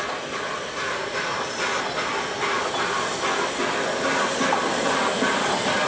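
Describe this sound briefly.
Peppercorn A1 Pacific steam locomotive 60163 Tornado running alongside the platform: steam hissing and its wheels clattering on the rails, growing steadily louder as it comes close by.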